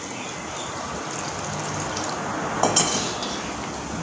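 Lukewarm water pouring from a small steel bowl into a large steel mixing bowl of flour, a steady trickle and splash, with one short sharp sound near three seconds in.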